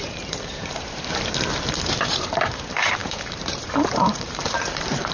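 Cast-iron pan on campfire coals sizzling faintly, with a few short clicks and scrapes from a fork in the pan, most of them about one and a half to two and a half seconds in.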